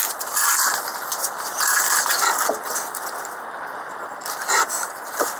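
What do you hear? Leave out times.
Rustling and light metallic clicks of steel spade drill bits being handled in a wooden holder block on a workbench, with a few short squeaks.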